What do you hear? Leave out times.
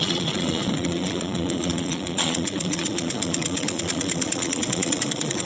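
Spun concrete pipe machine running: the steel pipe mould turning on its rollers with a steady, fast mechanical rattle.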